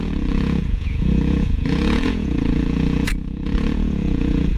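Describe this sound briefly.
Enduro dirt bike engine running hard, recorded on board, with the clatter and scrape of the bike working over rough ground.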